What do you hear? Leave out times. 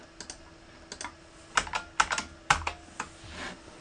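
Computer keyboard keystrokes, faint and irregular, a few clicks at a time, over a faint steady hum.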